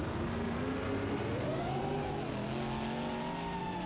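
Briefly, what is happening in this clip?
FPV quadcopter's motors and propellers whining, the pitch climbing and dropping with the throttle as it flies.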